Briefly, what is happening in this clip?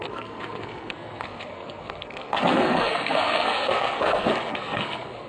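A Labrador retriever splashing into and swimming through a swimming pool.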